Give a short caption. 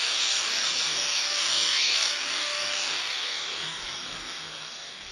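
Angle grinder cutting tile.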